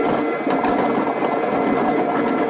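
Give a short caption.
Road-rail excavator running with a steady high whine over the engine and hydraulic noise, heard from inside the cab.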